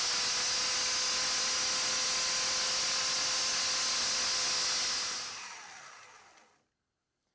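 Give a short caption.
Bench belt sander switched on, spinning up with a brief rising whine.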